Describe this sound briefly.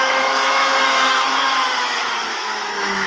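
Handheld electric wood planer running with a steady motor whine.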